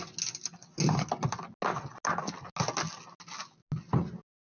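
Plastic shrink-wrap being slit and pulled off a cardboard box of trading cards: irregular crinkling and crackling with light taps and knocks from the box being handled, and a sharp click near the end.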